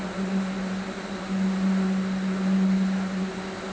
Žalgirio Arena, Karaliaus Mindaugo pr., Kaunas, Lithuania - Large air turbine
Stereo recording of a large air turbine / pump humming loudly underneath the venue. Recorded with ZOOM H5.